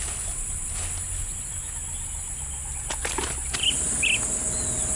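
Steady high-pitched drone of insects, with a few sharp clicks a little after three seconds in and two short chirps soon after.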